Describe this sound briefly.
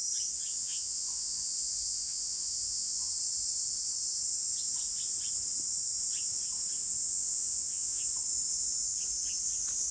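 Insects chirping in a dense chorus: a continuous very high-pitched trill with a regular pulsing, and fainter short chirps repeating lower down.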